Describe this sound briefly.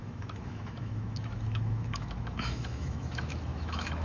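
Light clicks and rattles of a small plastic toy garbage cart and diecast model truck parts being handled.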